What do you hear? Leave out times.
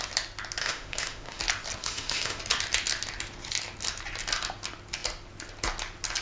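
Foil Pokémon booster pack being worked open by hand.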